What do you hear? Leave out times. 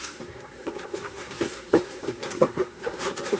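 Items being rummaged through and handled in a cardboard box: rustling of paper and packaging with scattered light knocks.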